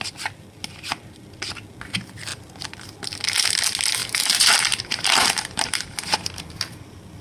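Sealed hockey card pack wrapper being torn open by hand, a dense crinkly tearing for about two seconds, with a sharp snap about five seconds in. Light clicks of trading cards being handled come before and after it.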